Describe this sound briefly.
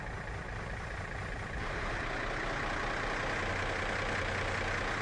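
Cummins 444 six-cylinder diesel idling steadily.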